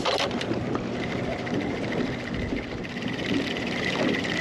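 Spinning reel being cranked to retrieve a lure, a fine steady whirring buzz, over wind and water noise; a short sharp noise just after the start.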